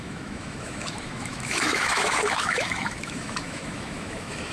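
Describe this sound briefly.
Small lake waves lapping and trickling over stones in shallow water at a rocky shore.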